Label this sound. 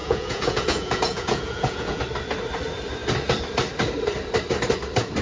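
subway train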